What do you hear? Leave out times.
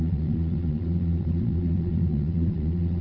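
Steady low rumble of a jet airliner's cabin, engine and airflow noise heard from a window seat during the descent to land. A few faint clicks sit over it.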